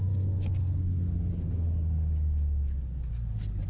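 Engine of a John Deere vehicle running steadily under way, a low drone heard from inside the cab, dipping slightly in pitch partway through, with a few light rattles.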